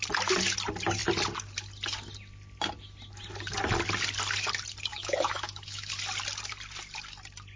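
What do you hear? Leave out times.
Water splashing and trickling as metal cooking pots are washed by hand in a bucket, with scrubbing, and a couple of sharp clinks of the pots.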